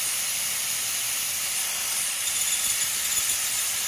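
Steady hiss of flood cutting oil spraying over a CNC lathe as a coated twist drill rough-drills the bore of a stainless steel rifle barrel. Two soft low thumps come right at the start.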